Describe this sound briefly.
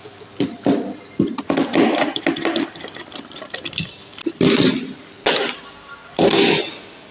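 Scattered light clicks, knocks and rustles as a plastic miniature circuit breaker and wall switch plates are handled with gloved hands and set down on a wooden workbench.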